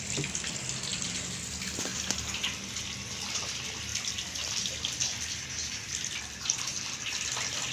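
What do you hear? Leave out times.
Water sloshing and splashing in a large aluminium basin as a toddler sweeps his hand through it, a steady wash with small splashes now and then.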